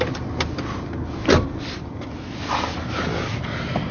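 A few faint clicks and one sharp knock about one and a half seconds in, with soft rustling near the end: handling and movement inside a car cabin.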